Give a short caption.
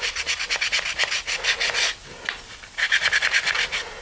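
Fine-grit sandpaper rubbed fast back and forth along the edges of a wooden fuselage boom, smoothing it, in quick even strokes with a couple of short breaks.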